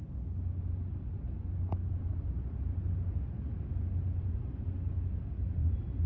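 Steady low rumble of city road traffic, with one short click about two seconds in.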